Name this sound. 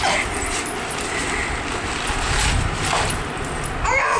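baby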